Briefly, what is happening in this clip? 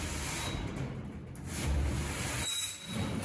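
A large 16-gauge steel sheet is dragged off a storage rack and slid across a steel table top, metal scraping and rumbling on metal.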